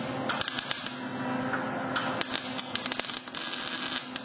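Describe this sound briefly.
Electric arc welder crackling and sizzling in short bursts while welding in a support bracket, over a steady electrical hum.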